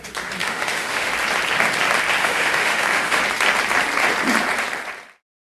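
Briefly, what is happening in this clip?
Audience applauding after a reading.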